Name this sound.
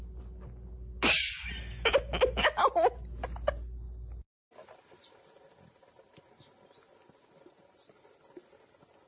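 parrot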